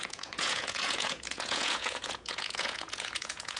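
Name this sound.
plastic wrapper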